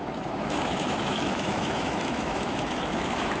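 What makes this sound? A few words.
river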